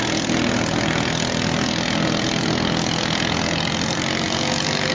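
Longtail race boat's 13.5 hp 405 cc single-cylinder engine, converted to run on LPG, running steadily at racing speed with an even drone.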